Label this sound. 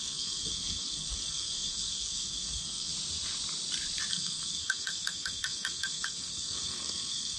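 insects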